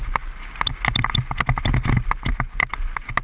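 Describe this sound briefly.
Mountain bike rattling and clattering at speed down a rough dirt trail: a dense, irregular run of clicks and knocks over a low rumble of tyres and wind.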